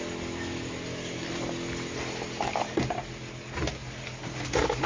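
An engine idling, a steady low hum. There is a sharp knock about three seconds in and some brief clattering near the end.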